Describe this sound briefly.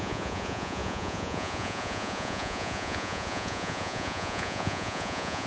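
Steady rain, with a few faint ticks of single drops.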